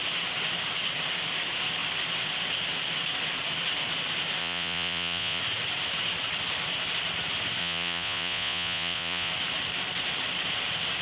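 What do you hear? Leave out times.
Heavy rain falling steadily, an even hiss with a low steady hum underneath.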